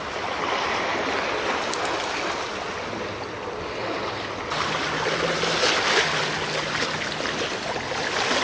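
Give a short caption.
Small sea waves washing and splashing over shoreline rocks.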